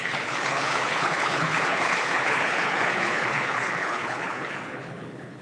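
Applause from the members seated in a large parliament chamber, starting right away, holding steady, then dying away about five seconds in.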